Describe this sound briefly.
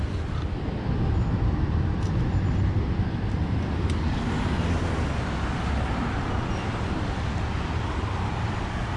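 Street traffic at a city intersection: cars passing and waiting at the lights in a steady hum.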